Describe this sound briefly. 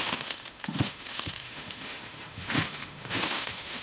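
Plastic bag and plastic wrap crinkling and rustling as they are handled, in irregular bursts.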